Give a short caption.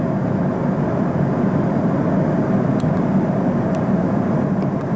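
Steady cabin noise inside a Boeing 777-300ER airliner: an even rushing hum.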